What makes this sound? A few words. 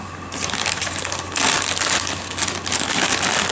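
plastic bag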